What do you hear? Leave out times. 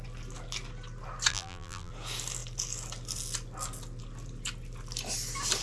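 Mouth sounds of grilled chicken inasal and pork barbecue being bitten and chewed: a run of short wet smacks, crunches and clicks.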